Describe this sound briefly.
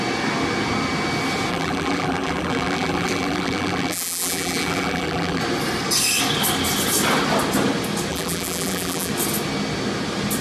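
Espresso machine in use.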